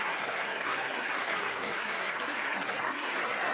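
Audience applauding, steady clapping throughout.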